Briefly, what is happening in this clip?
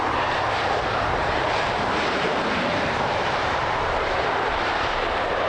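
Jet airliner's engines running loud and steady, a dense rushing noise that holds at the same level throughout.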